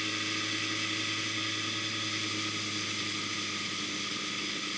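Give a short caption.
Onboard sound of a motorcycle engine at steady cruising speed over a constant rush of wind and tyres.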